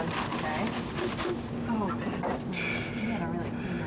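Plastic bag rustling and a few light knocks of handling under low voices, with a short steady hiss about three seconds in.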